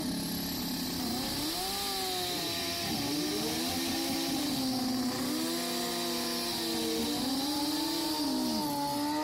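Drag-racing motorcycle doing a burnout: the engine is held at high revs, its pitch climbing, holding and dipping again and again, with a steady hiss from the spinning rear tyre.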